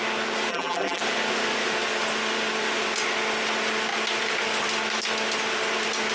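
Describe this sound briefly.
A steady hum with several fixed tones, with scattered clicks and rustles from a cable being handled and pulled through PVC pipe.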